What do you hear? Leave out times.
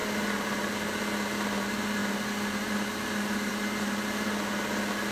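Countertop blender motor running steadily, mixing a thin liquid pizza batter, with an even hum under a steady whir.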